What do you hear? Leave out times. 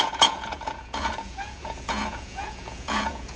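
Diesel injector nozzle on a hand-lever pop tester, spraying in short, sharp pops as the lever is pumped.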